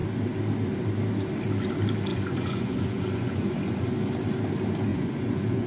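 Water poured in a stream into an empty stainless steel pot, splashing on the metal bottom as it fills.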